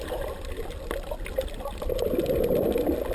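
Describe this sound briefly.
Muffled underwater water noise recorded by a GoPro in its waterproof housing, with water sloshing and gurgling in slow irregular swells and scattered faint clicks.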